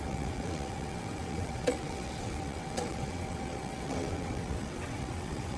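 Steady mechanical hum of a commercial kitchen, with a faint steady tone running through it. Two light clicks about a second apart, the first a little over one and a half seconds in.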